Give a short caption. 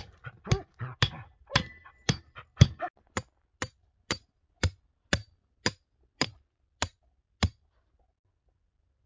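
A hammer striking a metal tent stake being driven into rocky, gravelly ground.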